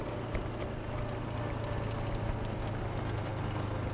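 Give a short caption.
Steady low engine hum and cabin noise of a vehicle being driven across a paddock, heard from inside the cab, with scattered small knocks and rattles.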